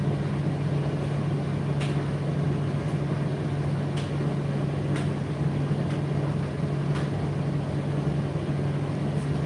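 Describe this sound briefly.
Indesit IDC8T3 8 kg condenser tumble dryer running: a steady low motor-and-fan hum with a rushing noise, and occasional light ticks scattered through it.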